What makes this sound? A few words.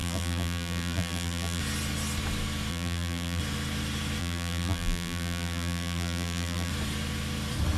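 machine hum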